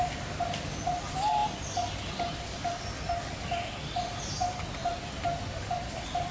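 A bird calling one short note over and over, evenly at about two a second, with fainter scattered high chirps behind it.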